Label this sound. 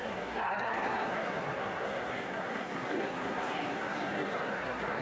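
dog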